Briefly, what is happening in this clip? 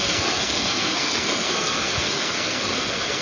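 River water rushing and splashing over shallow rocks at the shore of a rapid, a steady continuous wash.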